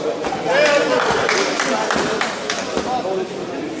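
Voices talking in a large, echoing sports hall, with a few sharp knocks in the middle.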